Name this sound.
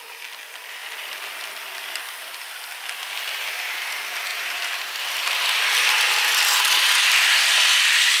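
model train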